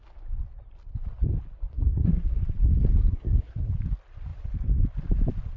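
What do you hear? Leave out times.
Wind buffeting the microphone over open water.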